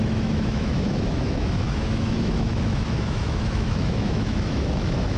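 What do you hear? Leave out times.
Snowmobile engine running on the move over a steady rushing noise; the engine note drops.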